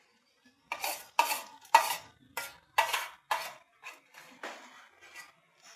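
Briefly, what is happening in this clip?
Metal kitchen pots and utensils clattering: a few light clinks.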